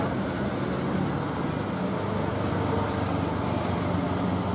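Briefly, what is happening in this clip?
Road traffic on a steep mountain climb: vehicle engines running under load as cars, motorbikes and a light truck hauling a road roller pass, with a steady high whine throughout.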